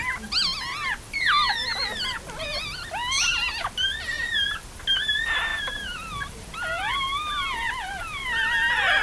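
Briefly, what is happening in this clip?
A litter of newborn Yorkshire terrier puppies squeaking and whining, several at once. The short, high cries rise and fall in pitch and keep coming one after another.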